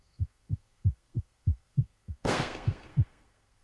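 A single rifle shot about two and a half seconds in, its report trailing off over most of a second. Under it runs a steady string of low thumps, about three a second.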